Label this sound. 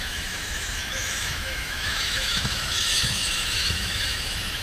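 RC car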